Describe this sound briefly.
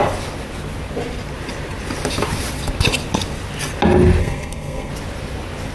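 Handling noise from weaving on a rigid heddle loom as a shuttle is worked through the warp.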